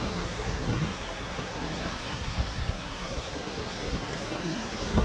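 Mountain stream rushing steadily over small waterfalls into rock pools, mixed with wind buffeting the microphone. A short thump about four and a half seconds in.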